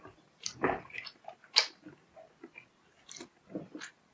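A person chewing a mouthful of burger: irregular, short clicks and crackles of chewing, the loudest right at the start, about a second in and near the two-second mark.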